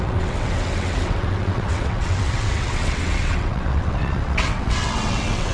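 Mitsubishi Fuso Fighter's 6M60 turbo-diesel inline-six idling steadily, with a short hiss about four and a half seconds in.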